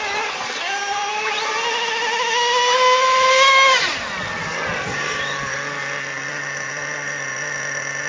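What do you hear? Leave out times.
Nitro RC truck engine revving high in repeated climbing passes, cutting back between them.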